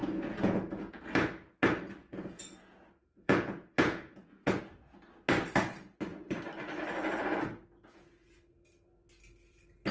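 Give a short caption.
Metal automatic-transmission parts clinking and clattering as a clutch drum assembly is taken apart by hand on a steel bench. The clatter comes in single knocks.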